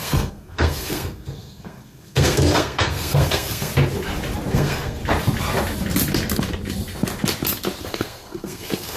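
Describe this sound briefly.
Glass door of a snake-enclosure cabinet being handled, with a few soft knocks.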